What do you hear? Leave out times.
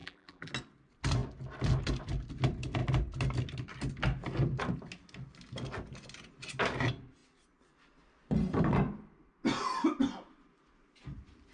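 Steel saw chain and guide bar of a chainsaw clinking and rattling on and off as they are taken off the saw and handled on a wooden workbench, with a few louder knocks.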